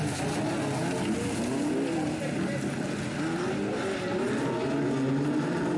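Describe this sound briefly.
A pack of Volkswagen Beetle bilcross racers accelerates hard away from a standing start, several air-cooled flat-four engines revving over one another. Their pitch repeatedly climbs and drops as they run up through the revs and shift.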